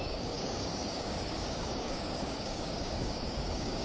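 Fast, swollen floodwater rushing over river rapids in a steady, unbroken wash.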